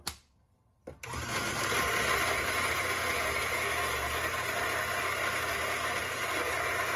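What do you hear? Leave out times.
Electric burr coffee grinder grinding a 15 g dose of beans.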